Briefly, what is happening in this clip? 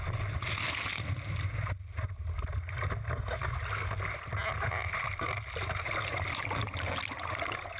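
Water rushing and splashing over a surfboard-mounted HD Hero camera in its waterproof housing, a loud, continuous muffled rumble as the board paddles into and rides a wave.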